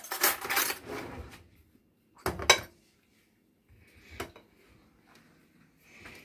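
A sharp kitchen clatter about two seconds in, the loudest sound here. After it come a few faint taps and clicks as a banana is sliced with a small knife over a glass bowl.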